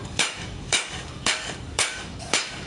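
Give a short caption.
Hand hammer striking a steel axe head, cut from a tractor plough disc, on an anvil.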